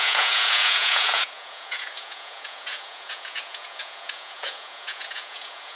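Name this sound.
knife chopping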